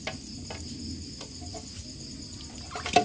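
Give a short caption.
Shallow water sloshing and splashing in a plastic tub as hands grab and lift large frogs, with a few sharp knocks and splashes.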